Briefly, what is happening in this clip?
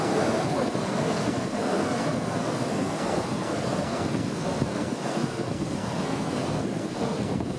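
Loud, steady rush of a broad, silt-laden river in flood pouring over a wide waterfall ledge, the water churning without a break, with wind buffeting the microphone.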